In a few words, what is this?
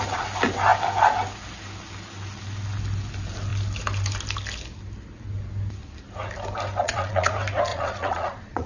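pan sizzle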